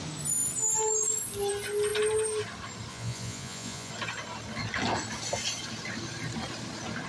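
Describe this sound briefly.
Automated side-loader garbage truck emptying a wheeled cart.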